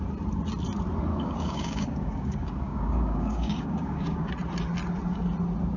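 Close-up crunching and chewing of fried onion rings, with a few crisp crunches about two, four and five seconds in, over a low steady hum.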